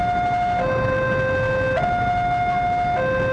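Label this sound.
level crossing alarm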